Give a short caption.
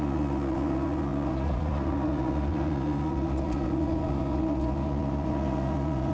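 Hitachi excavator's diesel engine and hydraulics running at steady revs under digging load, heard from inside the cab as a constant drone with a steady whine.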